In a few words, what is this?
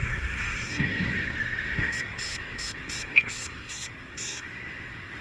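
wind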